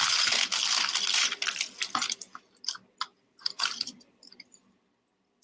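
Costume jewelry (metal chains, bangles and bead strands) jangling and clicking as hands rummage through a box of it, a dense rattle for about three seconds, then a few separate clicks as one piece is picked out.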